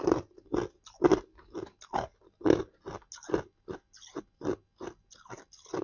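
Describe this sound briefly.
Hard clear ice chunks being bitten and chewed close to the microphone.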